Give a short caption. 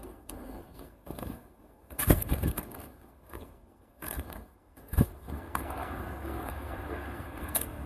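Small birds landing and feeding on a wooden tray feeder heaped with sunflower seeds: irregular taps, pecks and rustling of seed husks, with brief wing flutters.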